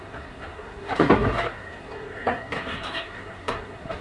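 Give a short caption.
Cat scrambling on the top edge of an open wooden door: clusters of knocks and rattles from the door and claws on wood.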